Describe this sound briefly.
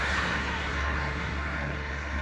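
Outdoor city ambience with a steady low traffic hum. Crows caw a few times.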